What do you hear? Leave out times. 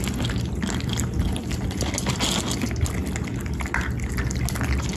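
Shetland sheepdog puppies crunching dry kibble from a stainless steel feeding bowl, with scattered clicks and clinks of kibble and teeth against the metal, over a low steady hum.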